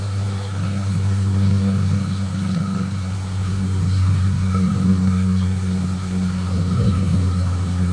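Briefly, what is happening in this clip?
A steady low hum that swells and eases, with a faint thin whine above it and a few faint, short, high bird chirps.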